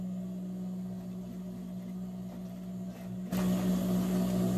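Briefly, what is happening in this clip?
Industrial straight-stitch sewing machine running and stitching through denim, with a steady motor hum and a few light clicks.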